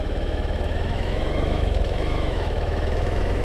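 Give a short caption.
Honda motorcycle engine running at low road speed, a rapid low throbbing from the engine, gradually getting louder as the bike picks up pace, with road and wind noise over it.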